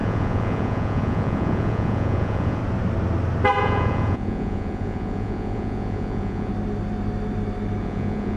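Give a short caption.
Street traffic running steadily.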